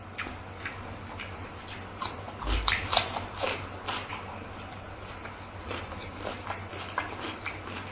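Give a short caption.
Close-miked eating of chicken curry and rice by hand: wet chewing and mouth clicks, with fingers squishing rice into the curry. The clicks come irregularly.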